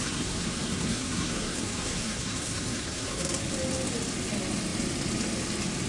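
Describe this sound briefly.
Greens sizzling in a hot frying pan.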